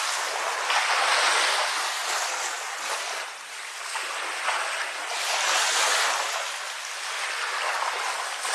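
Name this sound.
ocean waves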